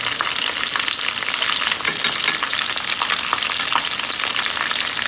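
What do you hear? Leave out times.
Spring rolls shallow-frying in hot oil in a nonstick pan: a steady, dense crackling sizzle with many small pops.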